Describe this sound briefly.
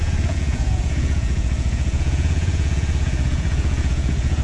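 Motorcycle engine running as the bike rides a muddy dirt trail, heard as a steady low rumble through a camera on the handlebars.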